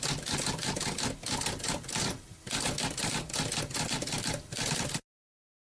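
Typewriter keys struck in a rapid run of clicks, with a short break about halfway through, stopping suddenly a little after five seconds in.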